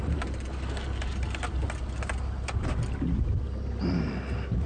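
Boat motor running with a steady low hum, overlaid by scattered sharp clicks and ticks of fishing gear being handled while a halibut is reeled up beside the boat. A brief high whine comes about four seconds in.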